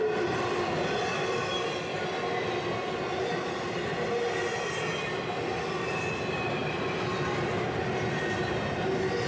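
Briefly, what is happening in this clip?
Double-stack intermodal container cars rolling past close by: a steady, loud noise of steel wheels on rail, with high wavering squealing tones from the wheels running over it.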